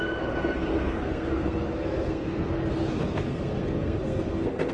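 Old NS74 metro train standing at the platform with its doors open, its onboard equipment giving a steady hum over the station noise. The hum stops just before the end with a sharp click.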